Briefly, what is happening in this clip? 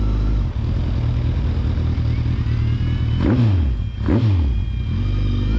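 Kawasaki Z1000 inline-four engine in a converted Yamaha Raptor 700 quad running at low speed.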